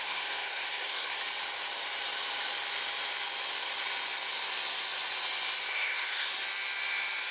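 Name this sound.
circular saw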